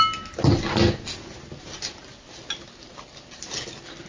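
Scissors snipping through the wire stems of artificial flowers. A sharp metallic clink with a short ring comes first, then two more snips within the first second, then only faint clicks as the stems are handled.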